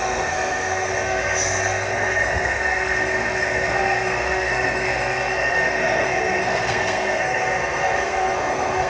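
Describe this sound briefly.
Model railroad coal train running on the layout.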